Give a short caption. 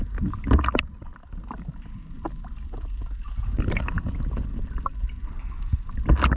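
Water sloshing and gurgling around a diver in a flooded cave sump.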